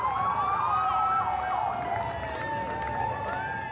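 Sirens sounding, more than one at once: fast up-and-down yelps give way to long, slow glides that rise and fall in pitch.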